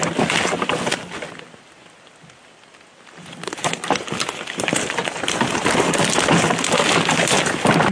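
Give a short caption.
Close rustling and crackling of wet brush and clothing against a moving camera. It comes in two stretches.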